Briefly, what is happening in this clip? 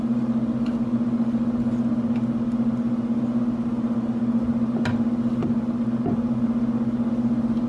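A steady low electrical hum with a few faint taps and scrapes of a silicone spatula on a nonstick skillet while butter is spread around the pan.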